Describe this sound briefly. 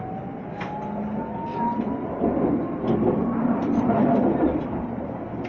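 Tatra T3 tram heard from inside the passenger saloon while accelerating: the traction motor whine rises steadily in pitch, over wheel rumble and scattered clicks from the rails.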